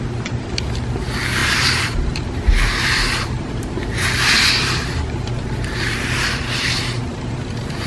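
A pet grooming brush drawn through a cat's fur in about five separate brushing strokes, each under a second long, with a soft thump about three seconds in.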